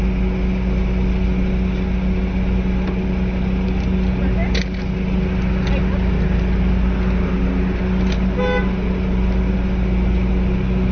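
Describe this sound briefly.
Car engine idling, a steady low hum heard from inside the cabin.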